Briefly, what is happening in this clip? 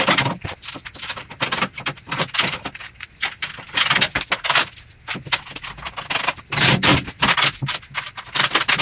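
Scattered clicks, knocks and rattles of metal hardware being handled while caster wheels are bolted onto a steel tool cart, coming in irregular clusters with short pauses between.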